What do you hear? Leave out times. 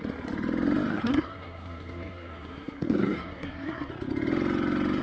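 A few light snaps and clicks.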